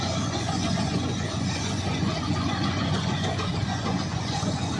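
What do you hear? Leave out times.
John Deere tractor's diesel engine running steadily under load as it drives a straw reaper (bhoosa machine), with the machine's cutter and blower working continuously as it chops stubble and blows the straw into a trailer.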